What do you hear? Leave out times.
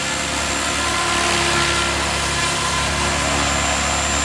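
Electric RC helicopter, a 12S Kraken 580 with an Xnova 4025 motor, flying: steady rotor and motor sound with a high whine, quieter while it is far off.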